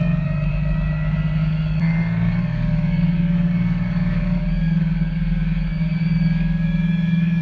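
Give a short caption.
Outboard engine of a Parker 750 Baltic RIB running at speed: a loud, steady drone with a higher note that rises and falls, over the rush of wind and water.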